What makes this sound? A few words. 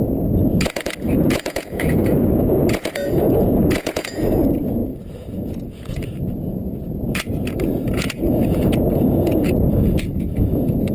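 submachine gun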